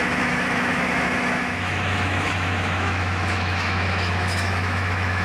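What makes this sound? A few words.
track-laying machine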